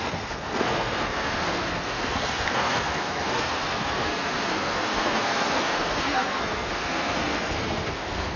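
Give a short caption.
Sea waves washing onto a beach, with wind rumbling on the microphone.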